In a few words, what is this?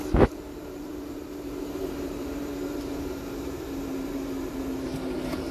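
truck engine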